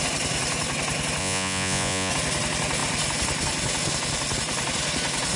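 Homemade bandsaw sawmill running, its drive engine beating in a fast, steady low pulse as the blade cuts along a log.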